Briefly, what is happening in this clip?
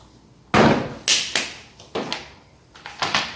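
Irregular knocks, clunks and plastic clatter of a chainsaw being handled and set down on a wooden workbench while its plastic top cover is fitted.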